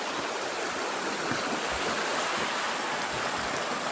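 Shallow creek running over rock ledges: a steady rushing of water.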